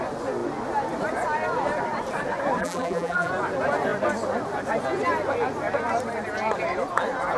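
Several girls' voices chattering over one another in a group, with a few sharp smacks near the end.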